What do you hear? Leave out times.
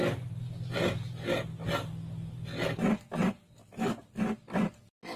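Half a coconut scraped in repeated rasping strokes against the serrated metal blade of a wooden coconut grater, shredding the white meat.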